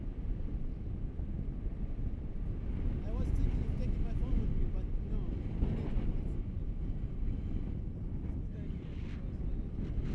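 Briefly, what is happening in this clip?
Wind buffeting the action camera's microphone in tandem paraglider flight.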